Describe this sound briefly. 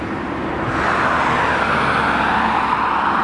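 Airbus A300-605R freighter's twin turbofan engines running at taxi power, a steady jet hum with a low drone.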